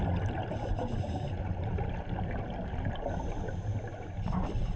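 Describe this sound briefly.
Scuba regulator exhaust heard underwater through a camera's waterproof housing.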